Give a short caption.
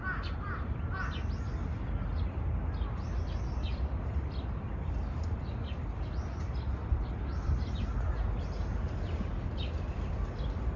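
Outdoor ambience: birds calling in short runs of chirps over a steady low rumble.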